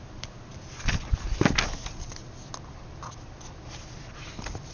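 Paper pages of a composition notebook being turned and pressed flat by hand: rustling with a few soft thumps, the loudest about one and a half seconds in.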